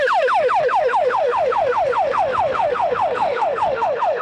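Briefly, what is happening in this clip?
Fire engine siren, very loud and close. It opens with a held tone that glides down.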